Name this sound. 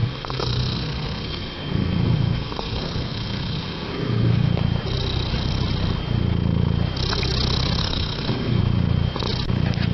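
cat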